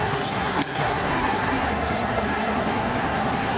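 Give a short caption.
2016 Victory Magnum's 106-cubic-inch V-twin engine idling just after being started.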